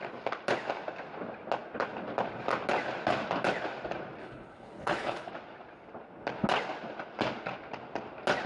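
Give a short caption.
Fireworks going off all around.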